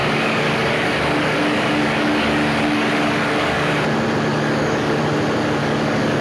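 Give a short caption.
Large multi-cylinder Perkins diesel engine of a 1250 kVA generator set running steadily at constant speed on test, a deep even drone with a fast regular pulse.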